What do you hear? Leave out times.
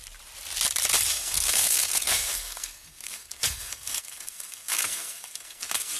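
Dry palm fronds crackling and rustling as they are handled and stripped.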